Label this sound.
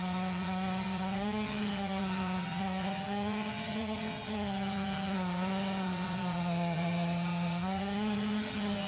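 chainsaw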